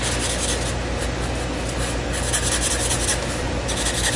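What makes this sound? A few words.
marker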